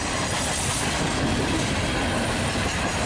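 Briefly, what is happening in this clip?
Norfolk Southern coal train's hopper cars rolling past at a steady, even level, their steel wheels running over the rails.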